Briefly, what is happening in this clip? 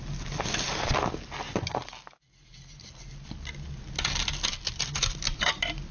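Utility knife blade cutting and shaving dry soap: dense crackling, crunching scrapes as brittle flakes break away.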